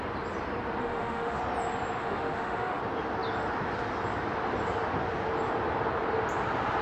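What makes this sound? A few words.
vehicle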